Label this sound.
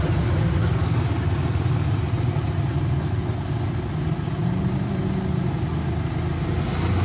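vehicle engine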